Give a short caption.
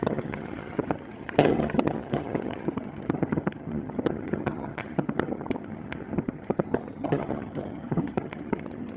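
Distant neighbourhood fireworks going off across the town below: many irregular bangs and pops, each trailed by an echo off the ridge.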